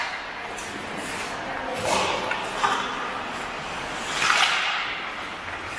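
Ice hockey skate blades scraping and carving on the rink ice in several short hissing strokes, the loudest a little over four seconds in, with a sharp click of a stick on the puck a little under half a second in.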